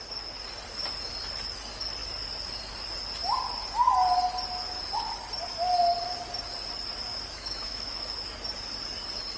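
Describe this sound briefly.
A bird calling in short hooting notes, each starting sharply and falling into a held lower note, in groups of two or three repeated several times, over a steady high-pitched insect buzz that pulses regularly.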